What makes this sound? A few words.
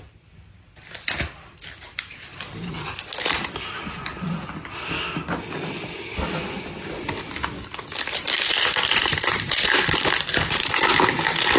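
card pack wrapper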